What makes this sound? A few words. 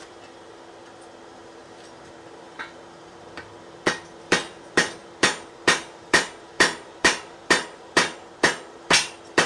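hammer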